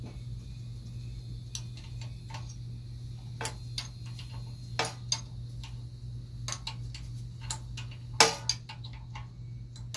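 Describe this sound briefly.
Ratchet socket wrench clicking in scattered short runs as bolts are worked loose on a small generator engine.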